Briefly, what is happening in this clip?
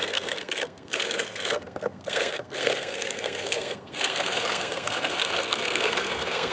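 The plastic tracks of a Bruder toy excavator rolling and clattering over a concrete sidewalk, moving in spurts with many short stops.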